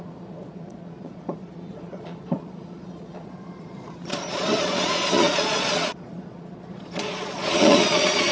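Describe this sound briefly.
Cordless drill boring through a small plastic part on a wooden block, in several short loud bursts.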